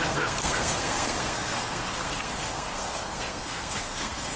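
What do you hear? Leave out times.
Two poodle puppies play-fighting over a toy.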